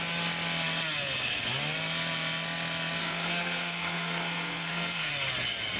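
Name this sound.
trimmer engine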